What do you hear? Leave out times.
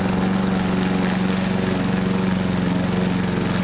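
Lawn mower engine running steadily at a constant speed, with no change in pitch or load.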